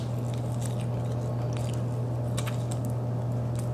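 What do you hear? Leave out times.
A person biting into and chewing a sauced bone-in chicken wing close to the microphone, with wet mouth sounds and small clicks scattered through it. A steady low hum runs underneath.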